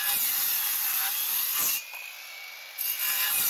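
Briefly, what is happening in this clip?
Ridgid circular saw cutting into a wooden beam in three passes.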